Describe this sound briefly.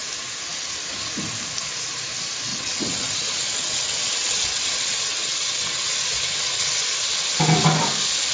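Pork belly pieces sizzling in hot cooking oil with sautéed onion, garlic and ginger in a stainless steel pot.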